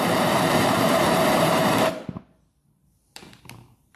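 Hotery HZ-8389 MAP brazing torch burning LPG, its blue flame hissing steadily, then cut off abruptly about two seconds in. A couple of faint taps follow as the brazing rod is dipped into the flux jar.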